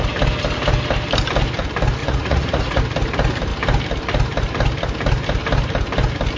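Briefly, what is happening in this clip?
1961 Zetor 25's two-cylinder diesel engine idling with an even, steady firing beat, running after standing unstarted for about 15 years.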